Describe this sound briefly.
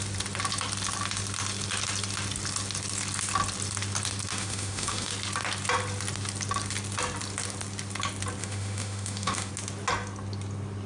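Chorizo slices frying and crackling in their own rendered fat in a nonstick fry pan, with a silicone spatula scraping and clicking against the pan as the slices are lifted out.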